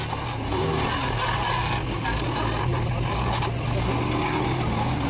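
A Jeep's engine running steadily, a low even drone with no revving.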